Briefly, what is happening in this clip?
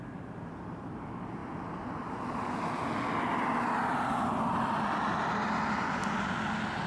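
Airbus A320 jet engines at takeoff power: a steady roar through the takeoff roll and liftoff that slowly fades.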